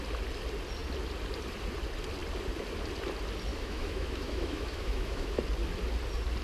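Small woodland river flowing steadily over a shallow riffle, a continuous rushing and babbling of water, with a low steady rumble underneath.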